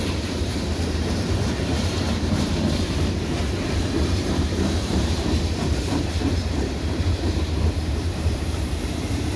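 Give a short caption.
Freight train cars rolling past close by: a steady rumble of steel wheels running on the rails.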